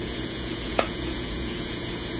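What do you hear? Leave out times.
Sliced mushrooms, onion and green chili sizzling in a stainless steel skillet, a steady frying hiss.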